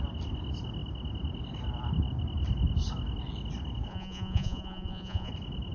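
An insect trilling steadily at one high pitch without a break, over a low rumble on the microphone, with a few scattered small clicks.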